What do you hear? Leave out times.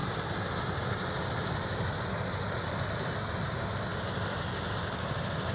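Tractor-mounted combine harvester on a Mahindra 585 Yuvo Tech Plus tractor running steadily while it cuts and threshes rice: the diesel engine and harvesting machinery make a continuous, even mechanical drone.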